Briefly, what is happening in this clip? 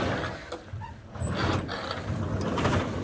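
Movable partition wall panel being pulled along its track, a rough sliding, rolling scrape that comes in uneven surges.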